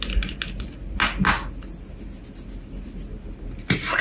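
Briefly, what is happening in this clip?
Small plastic paint pot being handled and its snap-on lid pried open: light scratchy ticks.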